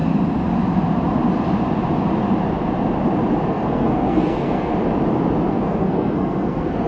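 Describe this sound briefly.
Train running past with a steady rumble of wheels on track.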